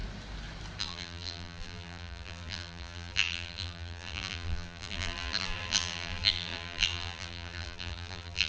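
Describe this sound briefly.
A duck neck being torn apart by hand and chewed close to the microphone: irregular sharp clicks and crackles of meat and bone over a faint steady hum.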